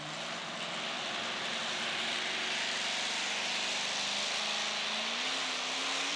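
Two-wheel-drive pulling truck's engine running loud at the start line, hooked to the sled, its pitch climbing over the last couple of seconds as it is revved up.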